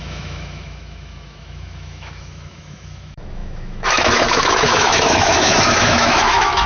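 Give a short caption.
A car tyre rolling slowly over toothpaste tubes and plastic sauce sachets, crushing and bursting them.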